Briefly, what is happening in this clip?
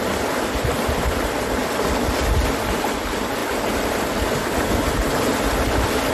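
Fast river water rushing over rapids: a steady, even rush of flowing water.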